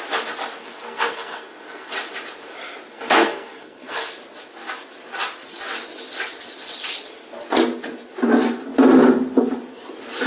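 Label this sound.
hand washing clothes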